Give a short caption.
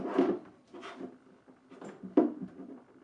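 Low-voltage cables and small plastic plug connectors handled on a wooden tabletop as plugs are pushed together: rustling with scattered clicks.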